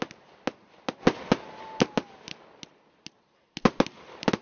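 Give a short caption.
Aerial fireworks going off in rapid volleys of sharp bangs and crackles.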